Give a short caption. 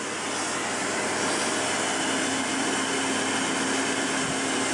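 Lux Intelligence canister vacuum cleaner running steadily at full suction.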